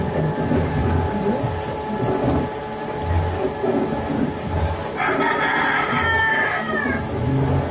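A rooster crowing once, about two seconds long, starting about five seconds in.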